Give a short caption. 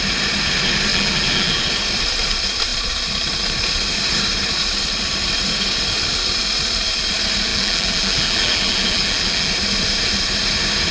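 BMW F 650 GS motorcycle riding along a dirt road: a steady, even hiss over a low hum, with no change in pace or pitch.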